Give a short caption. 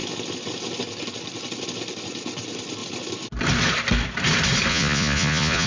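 Kakigori shaved-ice machine shaving ice cubes.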